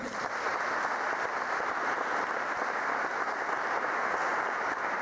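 An audience applauding: a dense, steady round of clapping that starts suddenly.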